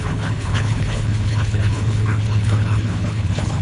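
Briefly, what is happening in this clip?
Several pit bulls whining eagerly for the raw chicken being carried among them, over a steady low hum.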